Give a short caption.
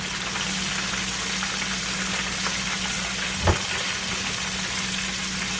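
Chicken drumsticks deep-frying in a pot of oil: a steady sizzle with scattered crackles.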